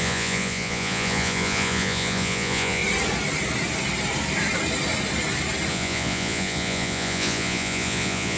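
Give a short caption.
Handheld gas torch burning over a grill of meat, a loud, steady rushing flame noise that never breaks.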